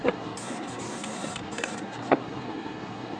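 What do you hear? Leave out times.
Aerosol spray-paint can hissing in long sprays as paint goes onto wooden sign letters.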